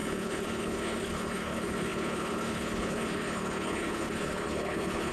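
Steady, unchanging hum of a running shop machine's motor.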